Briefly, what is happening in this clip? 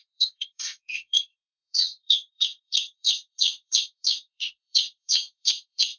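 Shrike calling.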